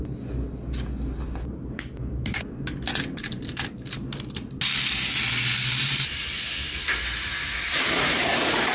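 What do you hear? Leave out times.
Plastic Mini 4WD body shell being handled and decals rubbed onto it: scattered small clicks and scrapes of plastic over a low hum.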